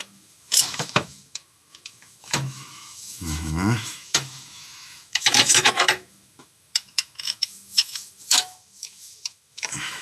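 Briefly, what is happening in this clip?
Scattered metallic clinks and taps of a wrench knocking against engine parts and fuel lines as it is worked into a tight spot on a diesel engine.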